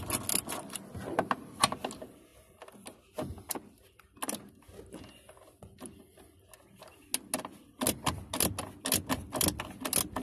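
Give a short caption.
Metal hand tools clicking and clinking in rapid bursts while the bolts of a dashboard frame are worked loose, with short pauses between the bursts.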